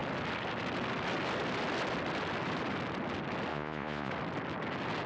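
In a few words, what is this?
wind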